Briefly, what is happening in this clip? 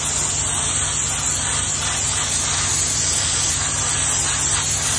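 Electrostatic paint spray gun spraying continuously: a steady hiss of atomised paint and air, with a steady low hum underneath.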